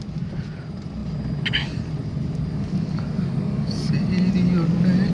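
Car cabin sound while driving on a wet road in rain: a steady low engine and tyre drone, with rain on the car's body and glass.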